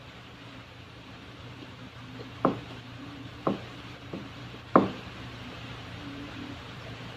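Eating rice and curry by hand from a plate: three short, sharp clicks spread over a couple of seconds, with a weaker one between, over a faint steady hum.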